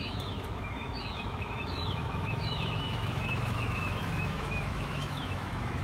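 A small bird chirping: several short, high, falling notes, most of them in the first half, over a steady low rumble like traffic.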